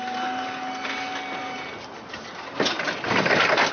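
Forklift motor whining steadily, stopping about two seconds in. Near the end comes about a second of loud rattling and clattering from the forklift and the table on its forks.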